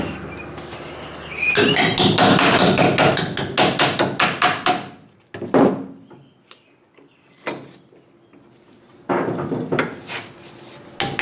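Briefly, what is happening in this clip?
Hammer striking a small metal patch plate against a steel grill burner tube held in a bench vise, shaping the patch around the tube to cover a rust hole.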